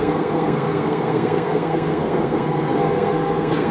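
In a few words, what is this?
CNC machine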